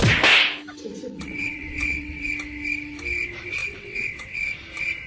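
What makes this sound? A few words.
cricket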